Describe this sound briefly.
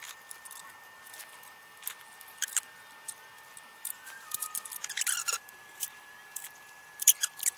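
Steel scribe and combination square scraping and tapping against a steel plate while lines are marked out.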